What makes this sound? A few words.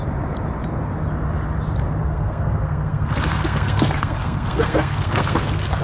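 water splashing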